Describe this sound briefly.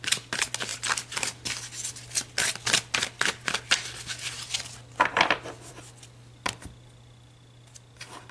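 A tarot deck shuffled by hand.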